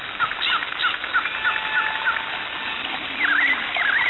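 Birds chirping: a run of short, evenly spaced chirps about three a second, then two louder up-and-down sweeping calls near the end.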